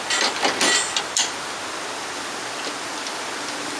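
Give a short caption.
Sharp metallic clicks and knocks from working a single-stage reloading press with a bullet-swaging die.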